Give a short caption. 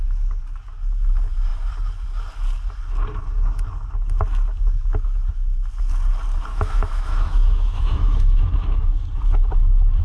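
Wind rumbling on an action camera's microphone.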